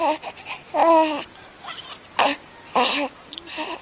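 Young baby cooing and babbling: a handful of short vocal sounds with quiet gaps between, the longest about a second in with a pitch that rises and falls.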